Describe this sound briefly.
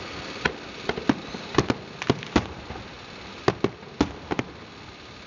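Aerial fireworks display.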